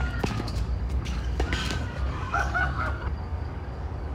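Tennis ball being struck by rackets and bouncing on a hard court during a rally: several sharp hits, the loudest about half a second in. Brief squeaky sounds come between the hits.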